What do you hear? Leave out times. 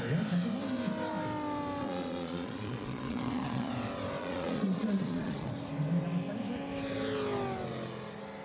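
Several giant-scale model warbirds with Moki radial petrol engines flying past together at full power. Their engine notes overlap and slide in pitch, mostly falling, as each plane passes by.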